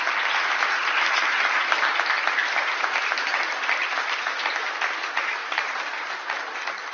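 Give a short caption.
Audience applauding.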